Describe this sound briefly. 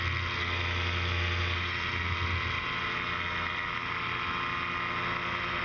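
Paramotor engine and propeller.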